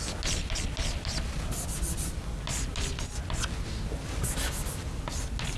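Chalk writing on a blackboard: irregular sharp taps and short scratchy strokes as the chalk marks out symbols.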